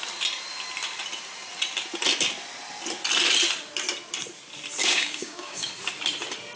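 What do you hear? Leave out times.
Plastic Duplo bricks clacking and knocking together as they are handled and stacked: a series of irregular clicks.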